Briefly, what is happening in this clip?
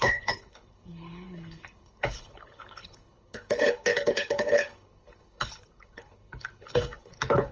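Metal spoon stirring jelly cubes and shredded young coconut in syrupy liquid in a plastic bowl: scattered wet clicks and clinks of the spoon against the bowl.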